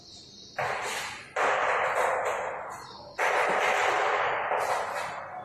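Chalk scraping across a blackboard in three drawn strokes. Each starts sharply and trails off, and the last is the longest and loudest.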